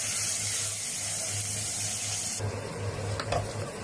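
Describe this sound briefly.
Chopped shallots, garlic and chillies sizzling in hot oil in a non-stick wok as they are stirred with a wooden spatula.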